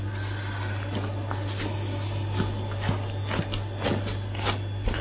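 Hands working soft bread-roll dough on a woven baking mat: small scattered taps and rustles, a few firmer ones in the second half, over a steady low hum.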